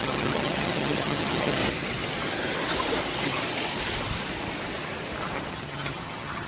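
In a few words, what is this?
waterfall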